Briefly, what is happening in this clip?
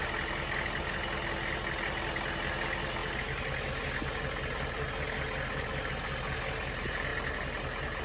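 Hummer H1's 6.5-litre turbo-diesel V8 idling steadily, heard from underneath the truck.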